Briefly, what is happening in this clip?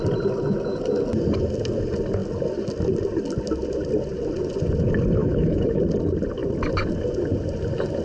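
Muffled underwater sound picked up by a camera in a waterproof housing.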